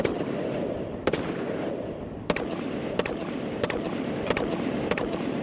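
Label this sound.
rifle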